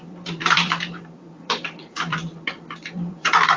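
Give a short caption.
Typing on a computer keyboard: irregular runs of keystroke clicks with short pauses between words as a line of text is entered. A faint steady low hum runs beneath.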